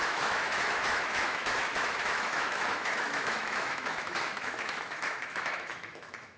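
Audience applause: many people clapping at once, loud and steady, then dying away near the end.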